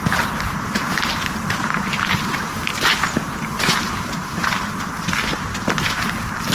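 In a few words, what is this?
footsteps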